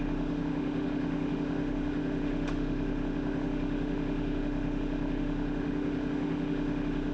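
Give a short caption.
Kubota LX compact tractor's diesel engine idling steadily.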